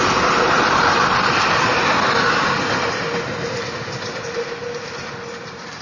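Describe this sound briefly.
Passenger train on the Northeast Corridor approaching and passing at speed.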